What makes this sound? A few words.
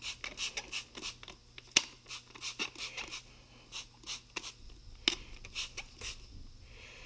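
spray bottle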